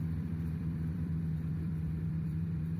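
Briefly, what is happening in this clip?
Engine of a small rice combine harvester running steadily while it harvests.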